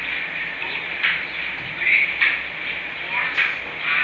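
Indistinct voice sounds with no clear words, coming and going in short patches.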